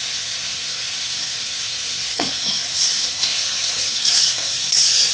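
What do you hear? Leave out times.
Chopped vegetables sizzling in a steel kadhai, with a steady hiss.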